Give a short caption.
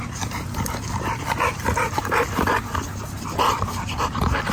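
American bully dogs panting up close.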